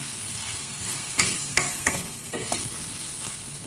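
Pumpkin chunks, onion and tomato sizzling in oil in a steel pan while a metal spoon stirs them. The spoon clinks and scrapes against the pan about five times, starting about one and a half seconds in.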